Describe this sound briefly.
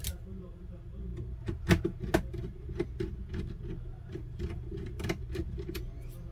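Small precision screwdriver driving a screw into a Lenovo IdeaPad 330's bottom cover: a string of light, irregular clicks and ticks.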